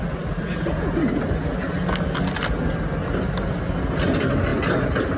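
Dump truck engine running with a steady low rumble, with a few sharp clicks or knocks in the middle and near the end.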